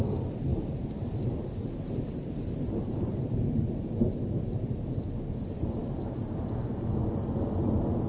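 Wind buffeting the microphone in gusts, a steady low rumble. Behind it, a faint high-pitched chirping pulses evenly, about three times a second.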